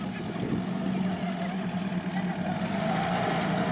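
UAZ-469 off-roader's engine running at low revs as it crawls slowly forward over rough grass, a steady hum that grows a little louder about three seconds in as it comes closer.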